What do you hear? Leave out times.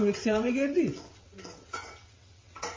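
A metal slotted spoon stirring malai chaap, vegetables and cream in a sizzling non-stick frying pan.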